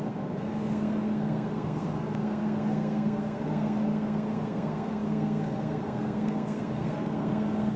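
Jewelry laser welding machine running with a steady, even hum.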